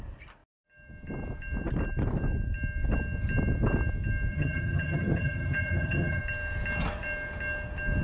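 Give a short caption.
Level crossing warning bell ringing steadily while the gates lower, with gusty wind on the microphone.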